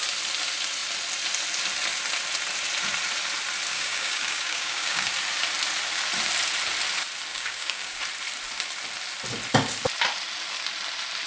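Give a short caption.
Eggplant, onion and green chillies sizzling in hot oil in a nonstick wok.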